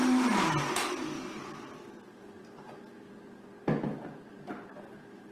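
Countertop blender motor winding down after being switched off, its pitch falling as the sound fades over about two seconds, with a click about half a second in. About three and a half seconds in, a knock as the jar is lifted off the blender base, then a lighter click.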